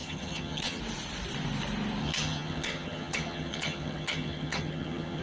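A cat crunching dry kibble, a string of short sharp crunches about two a second.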